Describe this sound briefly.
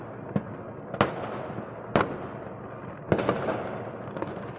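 New Year's Eve fireworks across a city: rockets and firecrackers going off in an irregular string of sharp bangs, some loud and close, over a continuous crackle of many more bangs further away.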